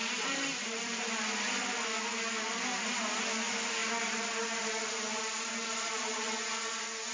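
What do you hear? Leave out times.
Homemade quadcopter's four brushless motors and propellers spinning with a steady whining hum. The pitch wavers slightly now and then as the PID flight controller adjusts motor speeds to level the frame.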